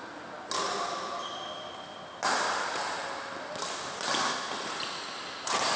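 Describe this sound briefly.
Badminton rally.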